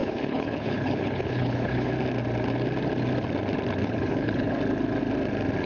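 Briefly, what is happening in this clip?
Engine of a vintage 1970 Hustler 6x6 ATV running steadily while driving over rough trail.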